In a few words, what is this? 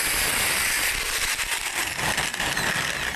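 angle grinder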